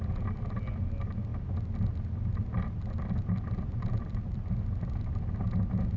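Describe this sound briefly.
Steady low rumble of wheels rolling over a dirt forest path, with scattered small knocks and rattles.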